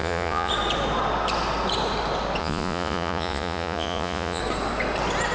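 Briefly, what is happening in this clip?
Doubles badminton rally: sharp racket strikes on the shuttlecock and brief squeaks of shoes on the court, over a steady murmur from the crowd.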